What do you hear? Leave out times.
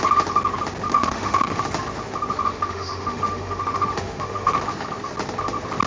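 Inside a Scania K310UD double-decker bus: the engine hums low while the cabin gives off many small rattles and clicks. A high whine keeps breaking up and coming back throughout.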